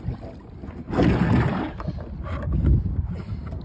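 A plastic cooler being handled and its lid opened, with scattered knocks and a brief rushing noise about a second in.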